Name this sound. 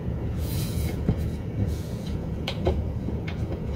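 hex key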